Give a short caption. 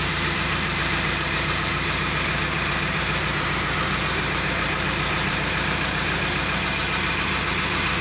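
Mobile hydraulic crane's diesel engine idling steadily, a constant low hum.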